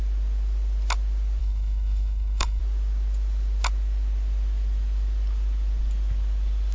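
A computer mouse clicking: three sharp clicks about a second and a half apart, with a few fainter ticks later, over a steady low electrical hum.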